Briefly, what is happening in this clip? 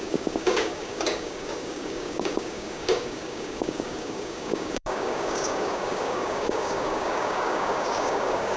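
Wood fire in a fireplace crackling, with sharp pops at irregular intervals.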